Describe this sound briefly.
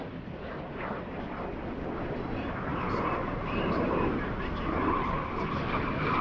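Jet noise from US Navy F-5N Tiger II fighters, powered by twin General Electric J85 turbojets, flying passes overhead.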